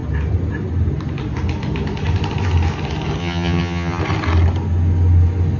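Small electric motor of a homemade remote-control car whirring with a fast clicking rattle, starting about half a second in and stopping shortly before the end, over a steady low hum.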